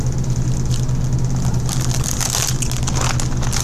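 Steady low hum, with a run of crackly clicks and crinkling starting about two seconds in.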